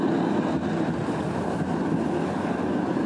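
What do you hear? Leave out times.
Trams running on rails.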